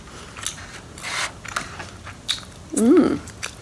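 Close-miked mouth sounds of a person chewing a mouthful of sushi, with a few sharp clicks spread through it. About three seconds in comes a brief hummed vocal sound, the loudest moment.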